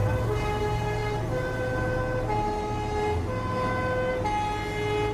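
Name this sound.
fire truck siren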